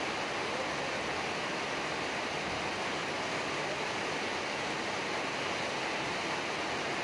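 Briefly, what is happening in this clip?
Steady rain falling, an even hiss that holds unchanged throughout.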